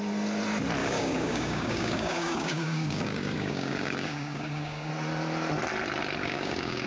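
Rally car engine running hard at high revs, its note holding steady and then dropping in steps as it changes gear, with road noise over it.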